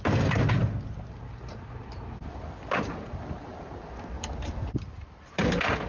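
Wooden pallets thrown onto a steel-framed utility trailer. The first lands with a loud clattering bang just after the start, there is a single sharp knock about two and a half seconds in, and another pallet lands with a clattering bang near the end.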